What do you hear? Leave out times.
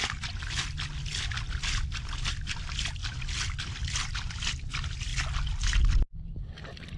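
Hands sloshing and scooping through a shallow muddy puddle, feeling in the mud for catfish.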